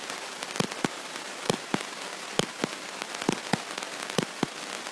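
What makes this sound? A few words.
audio crackle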